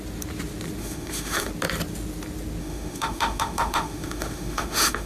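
Small plastic glitter bottle being uncapped and shaken out over slime: light plastic clicks and taps, with a quick run of about five sharp clicks about three seconds in and a few softer rattling clicks near the end.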